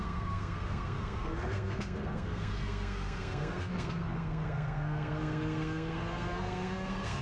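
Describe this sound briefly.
Mercedes-AMG CLA45 race car's turbocharged four-cylinder engine heard from the cockpit at full throttle.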